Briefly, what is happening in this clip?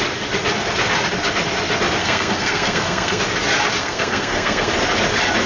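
Steam locomotive running, heard from the footplate: a steady rush of steam, exhaust and wheels on the rails.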